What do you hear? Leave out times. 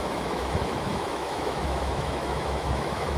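Shallow river rushing and babbling steadily over rocks and riffles. A low rumble comes and goes, with a brief thump or two.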